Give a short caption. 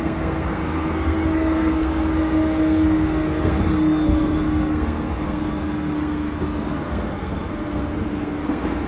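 JR East E231 series 1000-number electric train with Hitachi IGBT-VVVF control, heard inside a motor car running at speed.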